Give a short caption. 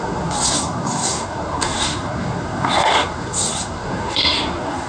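Tarot cards being handled and slid across a wooden tabletop: a handful of short, soft scrapes and light taps.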